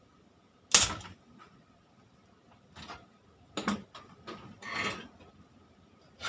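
Spring-loaded desoldering pump firing once with a sharp snap about half a second in, sucking solder off a resistor's joint on an amplifier circuit board. A scattering of softer clicks and knocks follows as tools and the board are handled.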